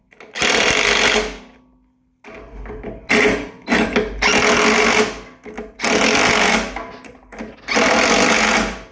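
Porter-Cable cordless impact driver hammering in short bursts of about a second each, five or six times, as it runs down and tightens the valve caps on a brass pressure washer pump head.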